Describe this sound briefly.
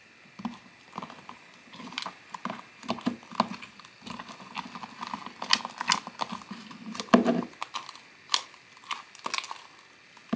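Plastic spoon stirring thick, sticky fluffy slime in a plastic tub: irregular wet squelching and clicks of the spoon against the container as the freshly activated slime thickens.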